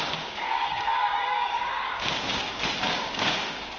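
Badminton rally: the shuttlecock is struck by rackets several times, with sharp hits near the start, a little after two seconds and near the end. A drawn-out high squeal, typical of a court shoe sliding on the sports floor, starts about half a second in and holds for over a second.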